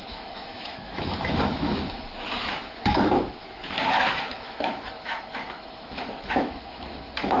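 Stainless steel pet food bowls being set down on a wooden floor, clanking in a series of irregular knocks, the loudest about three and four seconds in and another near the end.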